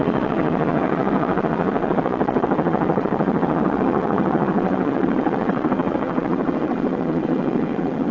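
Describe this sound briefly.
Tandem-rotor helicopter flying over.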